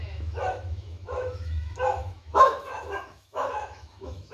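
A dog barking over and over, about two barks a second, the loudest bark a little past halfway.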